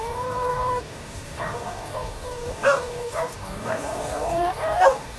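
An animal's faint calls: a series of short pitched cries, one gliding upward in pitch about three and a half seconds in.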